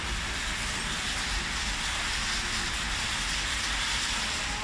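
Steady low rumble with an even hiss from workshop machinery, with no clicks or strokes and no machine cycle heard.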